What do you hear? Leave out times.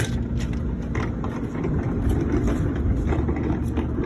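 Wheels of a wheeled party speaker rolling and rattling steadily over a concrete patio as it is pulled by its trolley handle.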